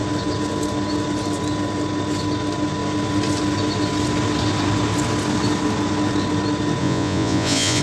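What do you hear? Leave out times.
JACK industrial lockstitch sewing machine stitching darts in blouse fabric: a steady motor hum.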